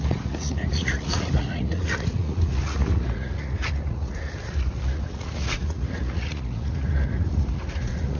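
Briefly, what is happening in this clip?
Wind rumbling on a phone microphone while walking through woods, with irregular footfall and handling knocks and brief faint whispers.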